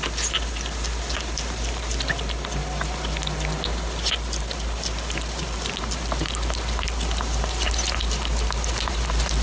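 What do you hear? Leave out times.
Kitten chewing and licking chunks of wet canned beef: a steady string of small wet clicks and smacks. A steady low hum runs underneath.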